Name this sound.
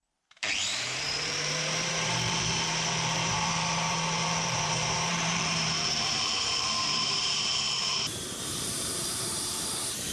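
grinder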